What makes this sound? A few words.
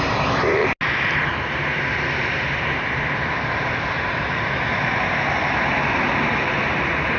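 turboprop airplane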